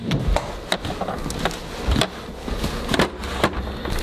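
A door being opened, with a run of irregular clicks and knocks and two low thumps, about half a second and two seconds in. A low steady hum stops just after the start.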